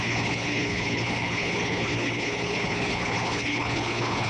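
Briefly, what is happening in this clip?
Compact 12 hp wood chipper-shredder running continuously, its engine note steady under the noise of the chipping drum, with branches and fronds being fed in and shredded.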